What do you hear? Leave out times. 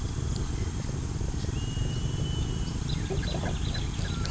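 Outdoor evening ambience at a pond.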